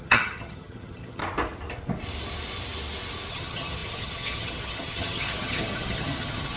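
Water running from a kitchen tap for about five seconds, starting and stopping abruptly, after two short knocks.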